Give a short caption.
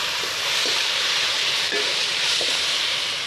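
Sliced onion and green chilli sizzling in hot oil in an iron kadai, stirred with a metal spatula that scrapes and taps against the pan in repeated sharp clicks over the steady frying hiss.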